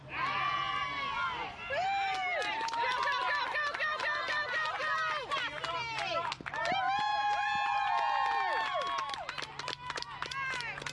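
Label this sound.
crowd cheering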